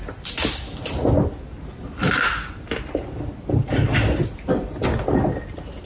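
Close-up eating sounds of steamed blue crab being picked apart by hand: sharp cracks and clicks of shell, the two loudest about a half and two and a half seconds in, with wet chewing and smacking between.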